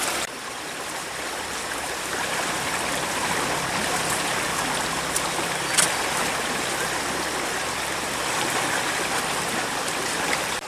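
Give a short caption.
Steady rushing of a flowing stream or river, dropping abruptly in level a few times.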